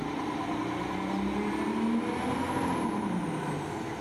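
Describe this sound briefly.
Battle Motors LET2 garbage truck with a McNeilus rear-loader body running.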